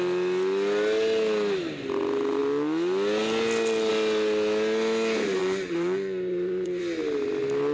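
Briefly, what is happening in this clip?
Arctic Cat M1000 snowmobile's two-stroke twin engine running hard through deep powder, its pitch repeatedly dropping and climbing again as the throttle is let off and reopened.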